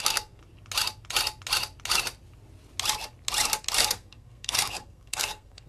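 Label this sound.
tufting gun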